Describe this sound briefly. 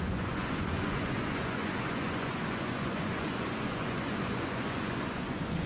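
Steady, even rushing noise, the sound of surf or running water and wind outdoors.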